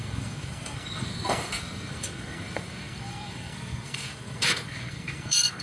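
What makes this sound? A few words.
metal utensils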